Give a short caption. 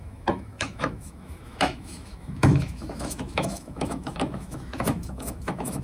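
A screwdriver working the handle's retaining screw through the access hole in a VW Touran's door edge, with metal-and-plastic door handle parts being handled. There are many small clicks and knocks.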